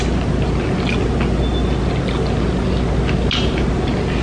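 A plastic fork clicking and scraping against a plate: a few light clicks, the sharpest about three and a half seconds in, over a steady low hum.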